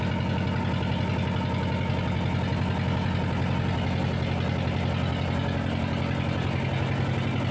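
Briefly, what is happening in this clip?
Chinese 'Dong-Dong' 2105A two-cylinder diesel engine running at a steady working speed as it drives a rice milling machine. Its even low beat sits under a constant hiss and rattle from the mill.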